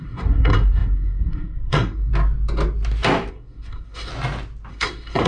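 A screwdriver blade worked in a slot of a microwave oven's sheet-metal casing, giving a run of irregular metal clicks and scrapes, with one sharper knock about halfway through.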